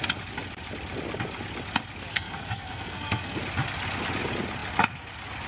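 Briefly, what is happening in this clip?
Piston aircraft engine idling with a low, steady rumble, with a few sharp clicks scattered through.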